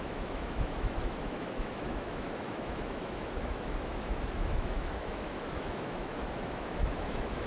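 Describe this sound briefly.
Ocean surf breaking on a beach as a steady wash of noise, with wind buffeting the microphone in uneven low rumbles.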